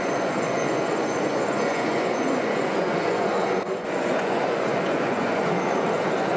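RC model mobile screening plant running: a steady mechanical whir and hiss with faint high-pitched motor whines, broken only by a brief dip about three and a half seconds in.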